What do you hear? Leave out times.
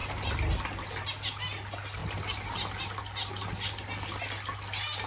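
Small finches pecking at seed, a stream of light, scratchy ticks, with a few short high calls.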